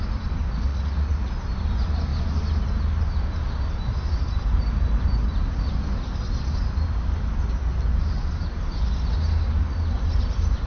hochdahl, neanderkirche, friedhof
project: :resonanzen - neanderland soundmap nrw: social ambiences/ listen to the people - in & outdoor nearfield recordings